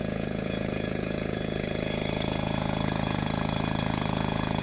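Rock drill (hammer drill) boring holes into the rock for steel rebar dowels: a steady, rapid hammering that runs without a break.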